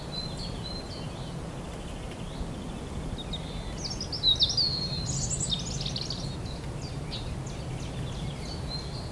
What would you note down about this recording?
Forest birds singing, trees rustling, then a plane humming above ruins it all. Recorded with Zoom H2n, 2CH, deadcat, handheld.